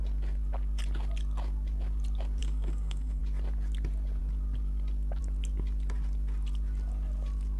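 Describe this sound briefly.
Close-miked eating of rice and fish curry by hand: irregular wet clicks, smacks and occasional crunches of chewing, with fingers mixing rice on the plate. A steady low electrical hum runs underneath.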